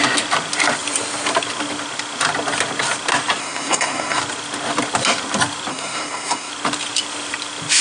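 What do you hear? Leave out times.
Irregular clicks and taps of a small screwdriver and wire against the plastic screw terminals of a C25XP CNC control board as the probe input wire is fastened, over a faint steady hum.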